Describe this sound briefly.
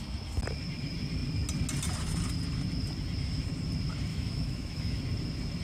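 Night-time outdoor ambience: a steady high-pitched insect drone.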